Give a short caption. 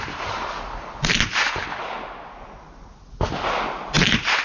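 Rifle shots.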